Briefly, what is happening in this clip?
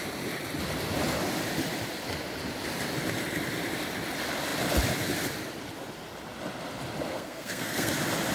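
Small Baltic Sea waves breaking and washing up the sand.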